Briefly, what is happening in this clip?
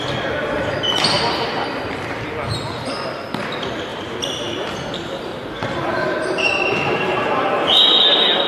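Players' shouts and calls echoing in a large sports hall during an indoor futsal game, with the thuds of the ball being kicked.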